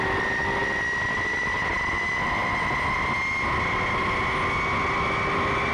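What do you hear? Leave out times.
Porsche GT3 Cup race car's flat-six engine heard from inside the cabin at full race pace.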